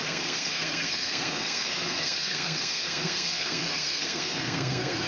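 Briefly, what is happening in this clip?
BOPP tape slitting and rewinding machine running at speed: a loud, steady hiss of film running over the rollers and winding onto the rolls, with an even pulsing underneath.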